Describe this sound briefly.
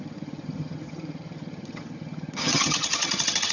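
Electric jackhammer, its bit modified to accept pipe, hammering a steel pipe fence post into the ground.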